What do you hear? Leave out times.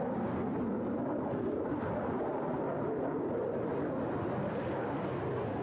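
Loud, steady jet noise from an F-35 fighter's single Pratt & Whitney F135 afterburning turbofan as the jet flies overhead.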